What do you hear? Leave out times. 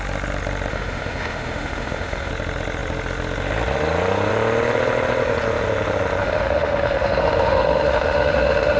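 Yamaha 50 hp outboard motor running with its cowling off.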